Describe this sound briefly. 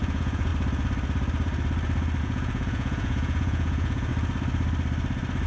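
Gasoline engine of a Woodland Mills HM126 portable bandsaw sawmill running steadily, with no change in speed.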